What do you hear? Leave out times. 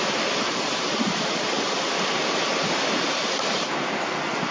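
Steady outdoor background hiss.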